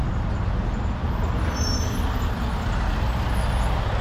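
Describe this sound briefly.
City street traffic: the engines of a heavy truck and a city bus rumbling steadily.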